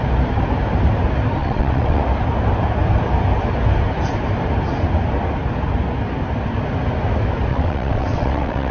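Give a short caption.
A Toronto subway train (a Toronto Rocket) running at speed, heard from inside the car: a steady, loud, low rumble of wheels on rail and running gear.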